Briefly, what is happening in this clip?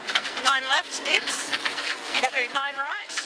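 Rally car's engine heard from inside the cabin, running hard and rising and falling in pitch through gear changes, with tyre noise and gravel clattering against the underbody.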